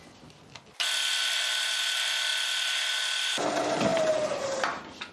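Milling machine spindle starting abruptly and running with a steady gear whine, in reverse to back the M8 tap out of the hole. A little after halfway it is switched off and a single whine falls in pitch as the spindle runs down.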